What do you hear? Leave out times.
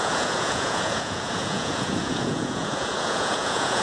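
Muddy floodwater rushing in a torrent and a swollen channel, a steady, loud wash of water noise that does not let up.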